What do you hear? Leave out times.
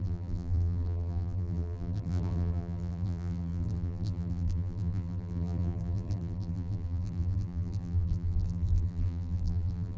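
Several kittens chewing and lapping wet cat food right at the microphone: many small, quick wet clicks and smacks. Beneath them runs a steady low rumble, louder than the eating.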